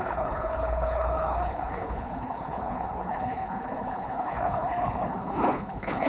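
Hydraulic excavator running at work, its engine and hydraulics making a steady whine that steps up in pitch partway through over a low rumble. Two sharp knocks near the end, from the machine striking or dropping rubble.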